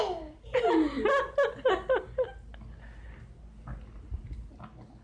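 People laughing: a voice slides down in pitch, then a run of short laughs for about two seconds, fading to quiet with a few faint clicks.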